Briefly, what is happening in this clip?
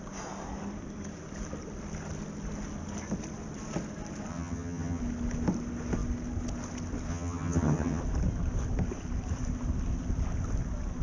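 Wind buffeting the microphone over water lapping against a sit-on-top kayak.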